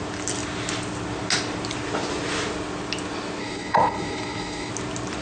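Soft squelching of Dijon mustard being squeezed from a plastic squeeze bottle and spread by hand over raw chicken thighs, with two sharp clicks, the louder about three and a half seconds in. A faint steady hum sits underneath.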